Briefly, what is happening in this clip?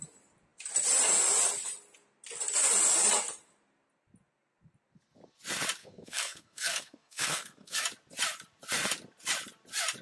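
Carriages of a Silver Reed SK830 knitting machine sliding along the needle bed.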